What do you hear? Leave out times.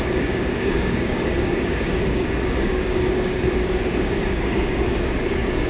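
Steady low hum and rumble inside a jet airliner's cabin, its engines idling while it waits on the ground before take-off.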